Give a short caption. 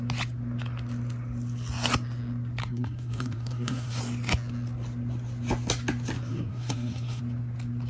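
Washi tape being peeled off a clear plastic photocard toploader, with scattered small plastic clicks and crinkles from handling, over a steady low hum.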